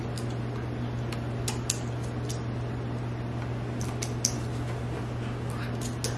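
Room tone: a steady low hum with a few scattered light clicks and ticks, the sharpest a little under four and a half seconds in.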